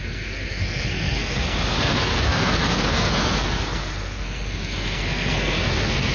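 Small ocean waves breaking and washing up a sandy shore: one wash swells to its loudest about two to three seconds in and fades, and another builds near the end.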